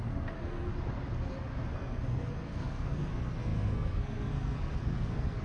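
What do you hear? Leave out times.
Street traffic: motor vehicles running and passing with a steady low engine rumble.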